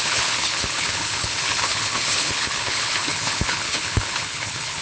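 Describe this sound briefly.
Bok choy freshly added to hot oil and garlic sizzling and steaming in a nonstick wok as it is stir-fried with a wooden spatula. A steady hiss, with a few light knocks of the spatula against the pan.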